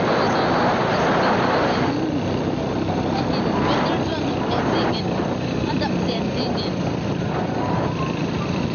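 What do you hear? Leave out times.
A motor vehicle running along a road, with loud wind rushing over the microphone.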